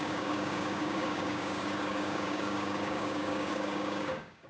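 Electric jug blender running at a steady, constant pitch, whizzing a thin garlic, vinegar, chilli and oil marinade, then switched off and cutting out near the end.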